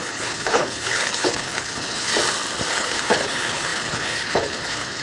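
Fried rice sizzling in a pot on a camp stove, with a wooden spoon scraping and stirring through it in short strokes about once a second.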